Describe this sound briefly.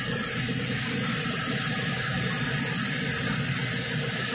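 Interlock circular knitting machine running: a steady, dense mechanical whir with a hiss over it, unbroken throughout.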